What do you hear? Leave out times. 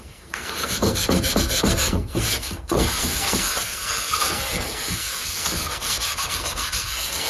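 Hand sanding the rusty steel blade of an antique crosscut saw: an abrasive rubbing back and forth along the metal in repeated strokes.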